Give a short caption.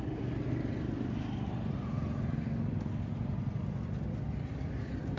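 Steady low roar of a street-food stall's gas burner firing under a large iron tawa, with a few light clinks of steel utensils.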